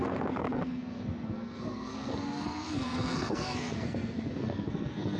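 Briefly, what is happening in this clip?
Several motorcycles lapping a race circuit, their engines revving up and falling back in pitch again and again as they accelerate and brake. A handful of bikes pass closer and louder.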